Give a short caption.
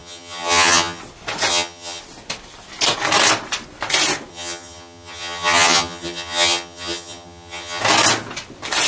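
Book pages being ripped out and torn in half one after another.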